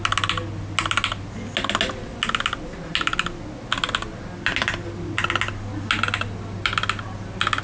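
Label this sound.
mechanical keyboard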